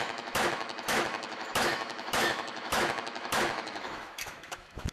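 Seven pistol shots from a 1911 single-stack pistol in .45 ACP, fired in a steady string about 0.6 s apart, each with a short echo, followed by a few fainter clicks and knocks near the end.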